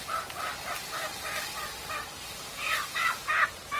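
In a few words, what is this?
chicken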